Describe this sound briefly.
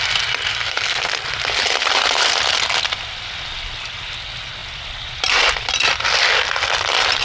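A metal spatula scrapes and clinks faintly in a frying pan of tamarind sauce.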